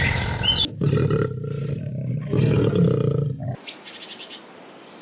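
A large animal roaring twice, two deep calls about a second and a half apart, after a few bird chirps; the sound then cuts off suddenly to quiet.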